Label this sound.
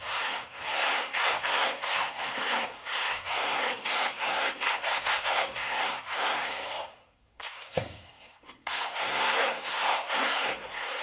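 scrub brush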